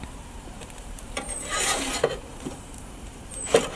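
Metal pizza turning peel scraping briefly across the oven's baking stone as it slides under the pizza, about halfway through, with a couple of light clicks.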